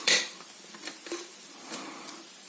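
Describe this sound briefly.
Top cover of a stainless-steel SVAVO V-370 automatic soap dispenser being prised off its body by hand: about half a dozen sharp plastic-and-metal clicks and snaps scattered over quiet handling and rubbing.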